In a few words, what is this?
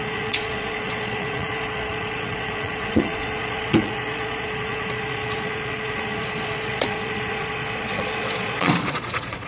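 air pistol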